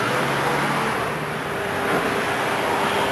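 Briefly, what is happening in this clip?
Steady road traffic noise: car engines running nearby with a low hum, without a break.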